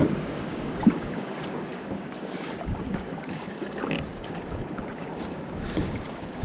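Kayak paddling: the paddle blades dipping and pulling through calm water, with water washing along the hull and some wind on the microphone. A couple of sharp knocks come in the first second, the loudest about a second in.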